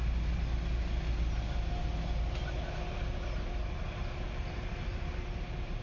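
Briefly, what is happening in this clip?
Passenger train running away around a curve.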